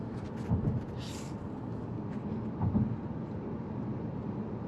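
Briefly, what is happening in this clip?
Road noise inside a moving car's cabin.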